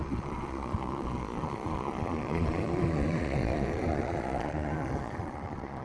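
Wind buffeting the microphone over a steady rush of sea surf, which swells for a couple of seconds mid-way.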